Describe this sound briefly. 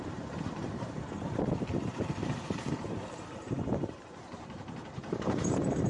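Motorcycle running as it is ridden slowly along a road, a steady uneven rumble.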